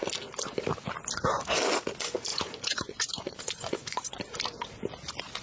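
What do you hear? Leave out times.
Close-up eating of spicy chili-sauced shrimp: dense, irregular biting, crunching and wet chewing of the shells and meat.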